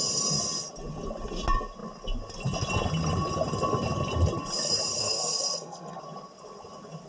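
Scuba regulator breathing underwater: two hissing inhalations, about five seconds apart, and the bubbling rumble of exhaled air between them. A sharp click about one and a half seconds in.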